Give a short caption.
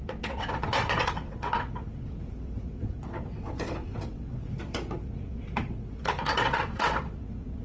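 Small hard plastic toy pieces clicking and clattering as a toddler handles them, in three short bursts with a few single clicks between.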